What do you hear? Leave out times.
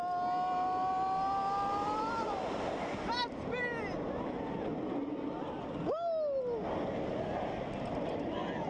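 Onboard sound of a B&M inverted roller coaster train running on nylon wheels through its layout: a steady rush of wind and track roar, with riders yelling several times, rising and falling in pitch.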